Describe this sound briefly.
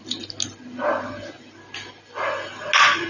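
Scattered clinks and rustles of a steel mixer-grinder jar being handled.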